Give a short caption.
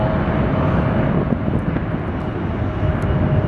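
Twin rear-mounted GE CF34 turbofans of a Bombardier CRJ regional jet running at high power during its takeoff roll: a steady, dense rumble.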